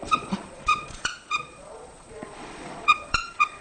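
Brussels griffon giving a series of short, high whimpers at a steady pitch, in small clusters about a second in and again near the end.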